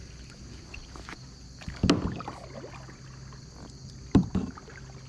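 Kayak paddle strokes, the blade dipping and splashing in the water, once about two seconds in and again just after four seconds. The second stroke begins with a sharp knock.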